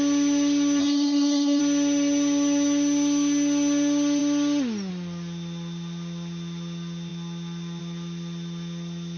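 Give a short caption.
Brushless 2206 2150kv motor spinning a 6x4.5 propeller on a thrust test stand, driven by a LittleBee 30A ESC: a loud, steady whine that drops in pitch and loudness in two steps as the throttle is stepped down.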